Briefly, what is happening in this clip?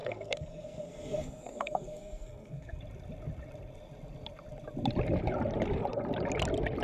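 Muffled underwater audio picked up by a submerged camera: water rumble with irregular gurgling surges of bubbles from scuba divers breathing, over a steady hum.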